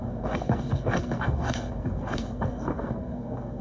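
A cockatoo biting and crunching a small toy with its beak: a quick, irregular run of crisp crunches and clicks that fades out near the end.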